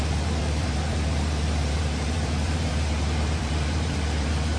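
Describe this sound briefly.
Cessna 172's piston engine and propeller droning steadily in flight, heard inside the cabin as a loud, even low hum with rushing air noise over it.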